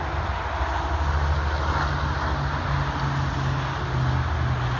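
Diesel semi truck passing on a highway: a low, steady engine drone that gets louder about a second in, over the steady hiss of traffic tyres.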